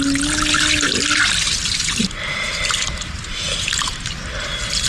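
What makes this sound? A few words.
water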